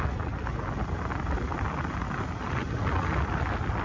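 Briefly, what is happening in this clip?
Wind rushing over the microphone with the motorcycle's engine and road noise while riding, a dense steady roar.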